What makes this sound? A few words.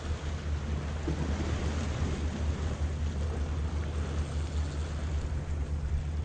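waves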